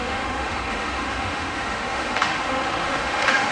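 Hockey rink ambience during play: a steady noisy hum with a couple of short sharp knocks past the middle.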